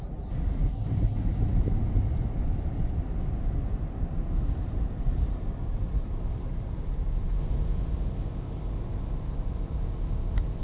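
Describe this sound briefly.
Steady low road rumble of a moving car heard from inside the cabin.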